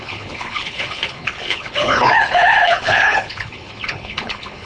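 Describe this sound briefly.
Farmyard chickens.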